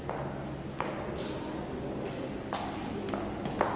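Reverberant indoor hall ambience: a low steady hum and faint murmur of voices, with scattered sharp clicks and knocks and a brief high beep about half a second in.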